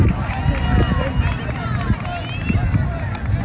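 Background chatter of children's voices outdoors, with scattered high-pitched calls over a steady low rumble.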